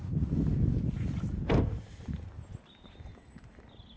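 Rumbling handling noise on the microphone as the camera is carried out of the car, with one sharp knock about two seconds in, then quieter.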